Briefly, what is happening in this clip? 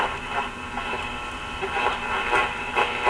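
RCA 262 tube radio's loudspeaker on a shortwave band as it is tuned, with snatches of broadcast voices and steady whistling tones through noise.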